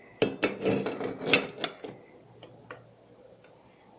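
Mitred pieces of square steel tubing knocking and sliding against a steel square as they are fitted together into a right-angled corner: a quick run of metallic clinks and scrapes in the first two seconds, then a few light taps.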